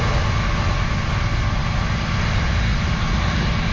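Truck engine running steadily with a low, even rumble, as on a rollback wrecker working its bed and winch.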